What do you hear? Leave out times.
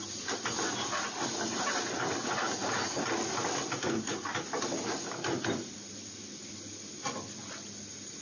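Onion-tomato masala sizzling in a steel frying pan over a gas flame, a steady hiss.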